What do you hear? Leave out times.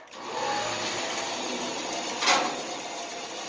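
Electric trailer winch running steadily, its motor and gearing pulling the car in on the cable.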